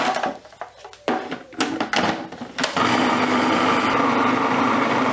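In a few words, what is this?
food processor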